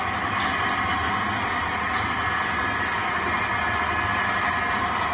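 H0-scale model train, a diesel locomotive hauling freight wagons, running along the layout's track with a steady hum and whine. A few short clicks sound through it.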